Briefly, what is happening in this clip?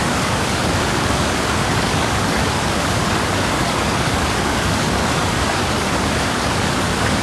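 Steady rushing of a small woodland brook tumbling over rocks, an even hiss of water.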